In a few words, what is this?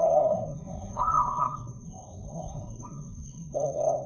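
zebra dove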